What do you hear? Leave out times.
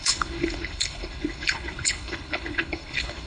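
A person biting into and chewing fresh cherries close to the microphone.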